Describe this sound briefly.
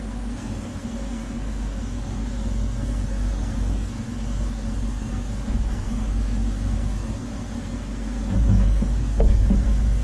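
Steady low machine hum with a deep, uneven rumble beneath it, typical of the pumps and water circulation running a large aquarium. It swells briefly louder.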